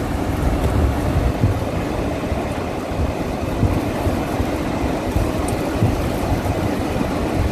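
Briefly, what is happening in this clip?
Steady low rumble heard from inside a car as strong storm winds buffet it.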